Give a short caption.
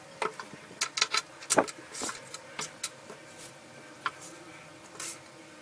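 Small brass sprayer fittings and rings clicking and clinking as they are handled and set down on a wooden table: irregular sharp little knocks, a couple of them louder.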